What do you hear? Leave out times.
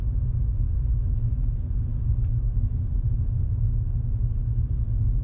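Low, steady rumble of road and engine noise inside a moving car's cabin.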